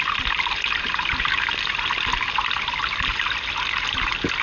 Soundscapes > Nature
020 BOTANICO FOUNTAIN HIDROPHONE 2 SMALL
fountain, water, hydrophone